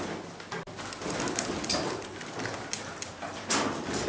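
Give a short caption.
Kakariki parakeets giving several soft, low calls, with scattered short clicks and taps.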